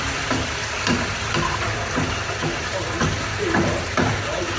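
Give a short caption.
Spinach sizzling in oil in a pan over a gas burner: a steady sizzle with occasional sharp clinks and knocks of a metal utensil against the pan as it is stirred.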